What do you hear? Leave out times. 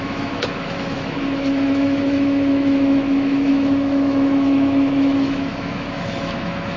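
Massey Ferguson 4355 tractor's diesel engine running steadily at low speed, heard from inside the cab as the tractor creeps forward.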